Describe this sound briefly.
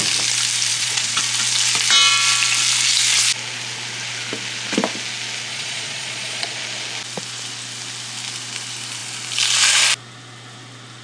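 Onions, mushrooms and sausages sizzling as they fry in a steel pan, stirred with a wooden spatula that clicks against the pan now and then.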